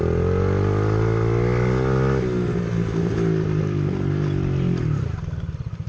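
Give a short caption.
Small dirt bike engine running under way, its pitch rising and falling over and over as the rider opens and closes the throttle.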